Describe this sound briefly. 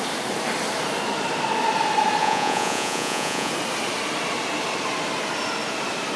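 Stainless-steel São Paulo Metro Line 1 train running along the platform and slowing: steady rumble of wheels and motors.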